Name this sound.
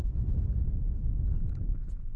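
wind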